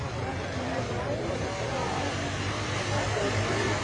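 ATV engine running steadily as the quad drives through mud, with people's voices talking over it.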